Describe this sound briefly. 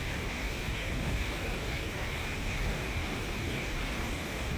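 Loud, steady rushing of water pouring over a check dam, an even hiss-like sound with no pauses or changes in rhythm.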